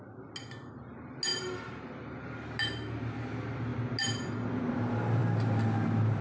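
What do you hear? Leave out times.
Metal spoon clinking against a glass bowl as chopped dragon fruit is stirred and mixed.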